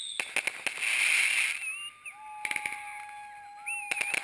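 Aerial fireworks going off: three clusters of sharp cracks, spaced a couple of seconds apart, each followed by a hiss, with thin whistle-like tones in between.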